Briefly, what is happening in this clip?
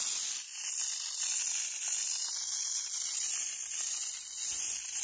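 A paint booth's steady ventilation hum under the hiss of a gravity-feed spray gun laying down paint.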